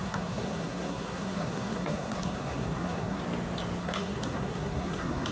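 A steady low hum with faint scattered clicks and a few short high chirps, the clearest chirps about halfway through and again near the end.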